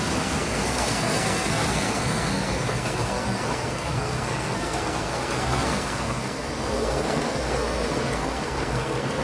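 Hornby OO-gauge Britannia steam-outline model locomotive running steadily on track: an even motor hum under a wash of wheel-on-rail rumble and hiss. It is running again after its bent motor casing was straightened so the gears no longer lock up.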